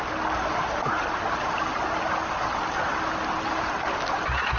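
Creek water running steadily. About half a second before the end, an enduro motorcycle engine starts up and runs with rapid, uneven firing pulses, getting louder.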